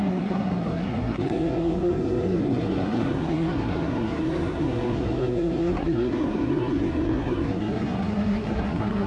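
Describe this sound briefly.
Bajaj Pulsar NS200's single-cylinder engine through its stock exhaust, heard on the move. The engine note steps up and falls back several times as the rider works the throttle.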